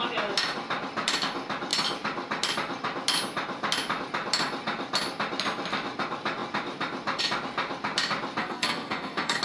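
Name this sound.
hammer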